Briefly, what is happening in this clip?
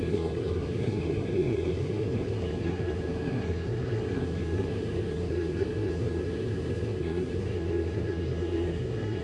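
Excavator's diesel engine running at a steady speed, heard from the operator's seat while the bucket is held still over the egg.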